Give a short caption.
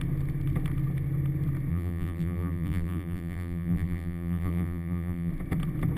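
Toyota Hilux engine running steadily, heard from inside the cab as it drives a rough dirt 4WD track, with occasional knocks and rattles from the body and suspension.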